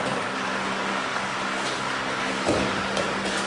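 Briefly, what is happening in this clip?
Steady hum and hiss of room noise under faint, indistinct voices, with the scuffle of two grapplers on a mat.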